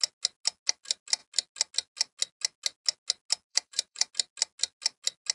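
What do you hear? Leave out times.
Steady, even clock ticking, the clicks evenly spaced and unchanging throughout.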